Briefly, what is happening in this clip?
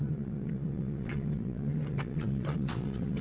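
A steady low engine-like hum runs throughout, with scattered light clicks and taps over it.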